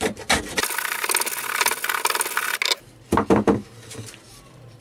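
Small wooden grooving plane cutting a groove along the edge of a softwood strip: a few knocks as it meets the wood, then a dense rasping scrape of the blade taking a shaving for about two seconds. A few sharp wooden knocks follow as the plane is put down on the bench.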